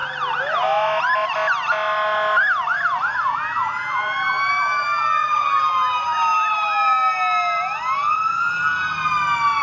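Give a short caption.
Several fire truck sirens sounding at once, overlapping slow rising-and-falling wails and fast yelps.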